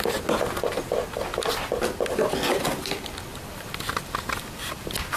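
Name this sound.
cat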